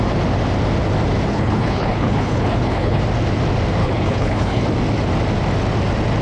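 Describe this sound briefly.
A biplane's engine and propeller running steadily in cruising flight, with a loud rush of wind over the microphone.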